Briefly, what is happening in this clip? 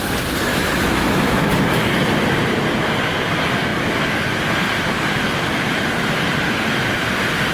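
N700 series Shinkansen passing through a station over a steady spray hiss from the snow-melting track sprinklers.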